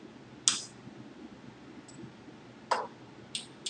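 Sharp metallic clicks of a hand wrench on the bolts and nuts that mount a sewing machine head: four in all. The first, the loudest, comes under a second in, and three follow close together near the end.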